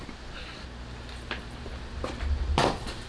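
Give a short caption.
Sharp knocks, about five at irregular intervals, of a piece of reef aquarium rock being struck to split it into shelf rocks; it does not break.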